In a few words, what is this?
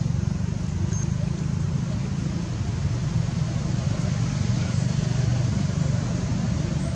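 background rumble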